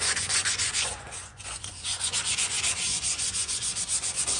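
Hand wet-sanding of a primed, guide-coated Chevy C10 cab panel: sandpaper held in the fingertips rasps back and forth in quick strokes, about five a second. The strokes pause for a moment about a second in, then carry on.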